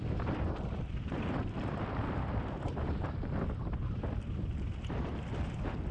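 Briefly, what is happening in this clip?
Wind buffeting the microphone of a camera riding on a mountain bike going fast down a dirt and gravel trail, over a steady rumble from the tyres. Irregular short rattles come as the bike crosses bumps.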